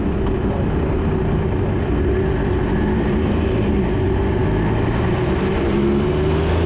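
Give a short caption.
Motorcycle engine running on the move, its pitch rising several times as the throttle opens and falling again between, over a steady rushing road and wind noise.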